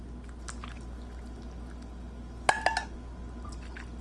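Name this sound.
ladle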